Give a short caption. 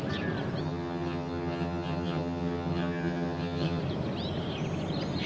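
Many songbirds chirping, with quick short calls and small whistled glides, over a steady background hiss.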